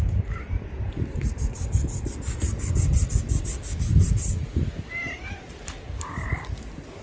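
An insect chirping in a fast, even pulse of about seven chirps a second, which stops about four and a half seconds in, over a low rumble. Two short high calls come near the end.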